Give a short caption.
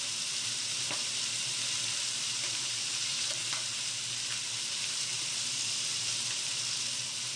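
Chicken pieces frying skin side down in a smoking-hot cast iron pan, a steady sizzle as the fat renders from the skin, with a few clicks of a utensil against the pan.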